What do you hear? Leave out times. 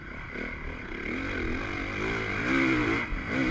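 Dirt bike engine revving up and falling off again and again as it is ridden hard around a motocross track, heard from a camera mounted on the bike, with wind noise and several sharp knocks and rattles from the bike over the ground.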